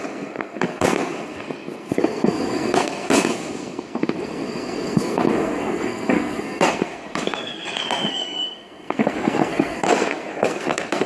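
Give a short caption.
Aerial fireworks going off near and far: an irregular stream of sharp bangs and pops over a continuous background of more distant bursts.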